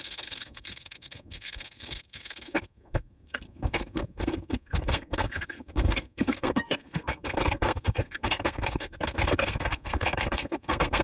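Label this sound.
vegetable peeler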